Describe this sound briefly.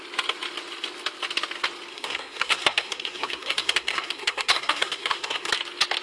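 Screw-cone log splitter turned by a car's wheel hub: the car engine runs steadily.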